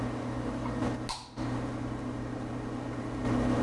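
Steady low hum, with a single sharp click about a second in.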